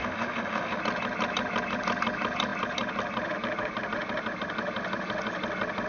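CNC Shark Pro Plus router's stepper motors driving a touch probe slowly across a medal during a 3D scan: a steady mechanical hum with scattered faint clicks.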